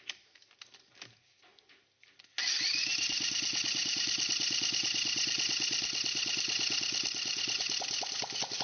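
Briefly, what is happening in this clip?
Clicks and taps.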